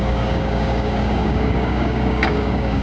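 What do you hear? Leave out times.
Kobelco crawler excavator's diesel engine running steadily under working load as it digs, its note shifting slightly up and down, with a few brief sharp clanks spread through.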